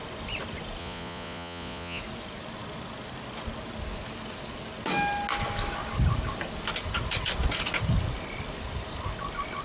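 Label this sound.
air rifle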